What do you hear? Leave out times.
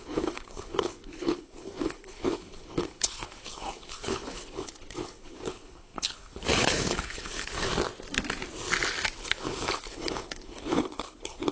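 Close-up crunching and chewing of a slab of frozen sweetened ice: crisp bites and a rapid run of chewing crunches.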